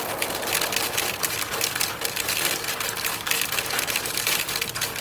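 Rain falling steadily, a dense, fast patter of drops that drops off about five seconds in.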